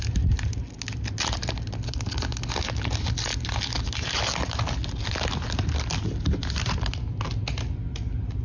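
Foil wrapper of an Upper Deck MVP hockey card pack being torn and crinkled open by hand, a dense run of irregular crackles that thins out near the end.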